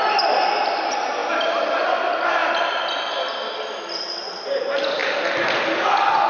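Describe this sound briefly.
Basketball play in a gymnasium: the ball bouncing on the court among players' calls and short high squeaks of sneakers, echoing in the large hall.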